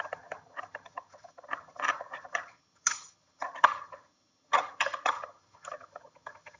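Screwdriver unscrewing the screws in the plastic underside of a Miyako blender base: bursts of scratchy creaking and clicking as the driver tip and screw threads grind against the plastic, with a sharper click about three seconds in and another around five seconds.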